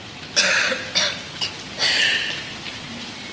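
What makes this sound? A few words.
throat clearing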